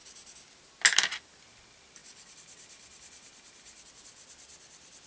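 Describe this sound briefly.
Staedtler Noris Club coloured pencil rubbing and scratching on smooth opaline card as colour is laid down and blended.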